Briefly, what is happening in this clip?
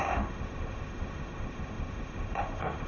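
Handling noise from a monitor's power-supply circuit board being moved about and set down on the table.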